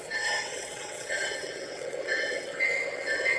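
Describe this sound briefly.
Lionel O gauge model trains running on three-rail track: a steady rumble of wheels on the rails, with short high ringing tones that come and go several times.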